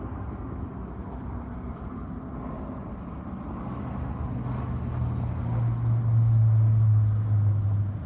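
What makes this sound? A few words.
car engine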